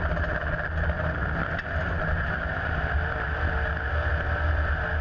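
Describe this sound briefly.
IMCA Modified race car's V8 engine running hard at racing speed, heard from inside the cockpit as a loud, steady drone.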